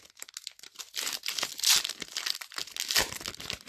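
Foil wrapper of a Pokémon trading-card booster pack being torn open and crinkled by hand: a rapid run of crackles, loudest a little before two seconds in and again a little after three.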